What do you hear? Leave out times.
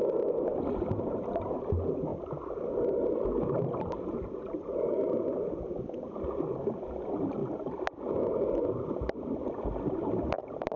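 Muffled underwater water noise picked up by a submerged camera.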